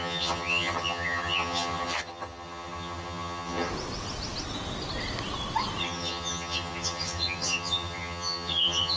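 Small songbirds chirping and twittering in the background, busier toward the end, with one sharp click about two seconds in.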